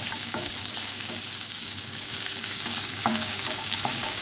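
Potatoes, carrots, peas and onion sizzling in butter in a frying pan: a steady hiss, with a few sharp knocks and scrapes of a utensil against the pan as the vegetables are stirred, the clearest about three seconds in.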